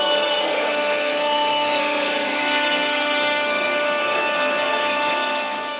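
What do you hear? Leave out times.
Hydraulic power unit of an Alpha 60-ton compacting press running with a steady whine.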